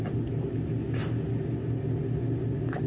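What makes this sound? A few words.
dog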